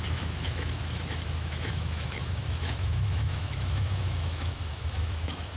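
Rubber-gloved hand scraping and scooping loose sandy soil: a run of small scratches and clicks, with a sharper click about five and a half seconds in.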